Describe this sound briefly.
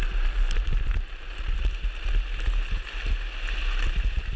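Heavy wind buffeting on the camera microphone and the rushing scrape of a drift trike's wheels on asphalt during a fast downhill run.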